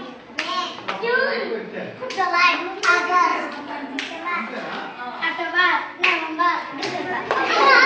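Young children's voices chanting together while a clap is passed palm to palm around a circle, with sharp hand slaps landing about once a second.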